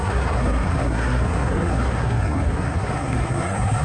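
Yamaha R15 V3 motorcycle under way: a steady, loud rush of wind on the microphone over engine and road noise.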